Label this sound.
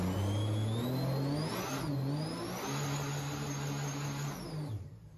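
jet boat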